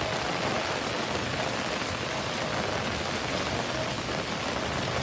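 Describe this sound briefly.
Heavy rain falling steadily on a street and pavement.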